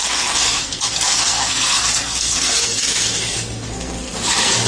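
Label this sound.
plastic packaging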